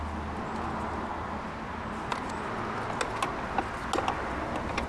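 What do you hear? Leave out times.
Light knocks and clicks of gloved hands working on the intake parts and threading a bracket bolt by hand in a car's engine bay.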